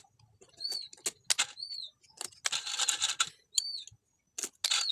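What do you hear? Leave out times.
Knife chopping greens on a leaf laid on the ground: irregular, sharp strikes in quick runs.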